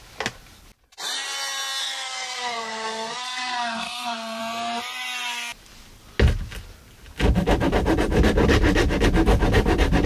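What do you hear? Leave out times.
Oscillating multi-tool cutting into a plastic parcel shelf.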